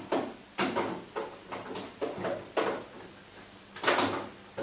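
Light metal clicks and knocks from handling the steel lid of a roll-around tool cart and the chain holding it as the lid is straightened up. The loudest knock comes about four seconds in.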